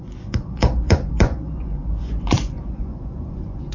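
Small hard plastic parts clicking and tapping as Mini 4WD wheels and tires are handled: four quick clicks within the first second and a half, another about two and a half seconds in, then faint ticks.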